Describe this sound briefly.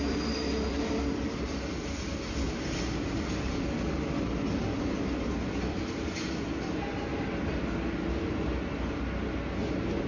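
Buenos Aires Subte Line E train running on its rails with a steady rumble.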